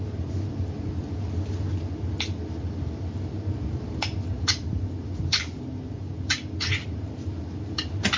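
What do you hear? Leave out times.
Scattered light clicks and clinks at an irregular pace over a steady low hum.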